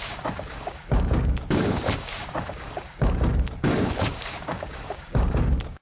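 Rushing river water around kayaks being paddled down a fast stretch, with several loud low thumps.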